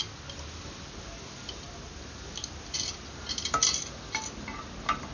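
Light metallic clicks and clinks as a circular saw's lower blade guard and its wire return spring are fitted and turned on the blade spindle: one sharp click at the start, a quick run of clinks and scrapes about three to four seconds in, then a couple of single clicks.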